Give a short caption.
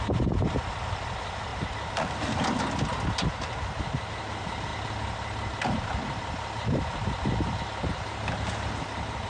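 Front-loading garbage truck idling steadily while recyclables are thrown by hand into its carry can.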